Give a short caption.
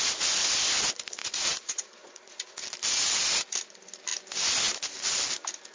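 Cordless drill with a 1-3/8" step bit cutting a hole through a plastic electrical box, in three bursts of rasping.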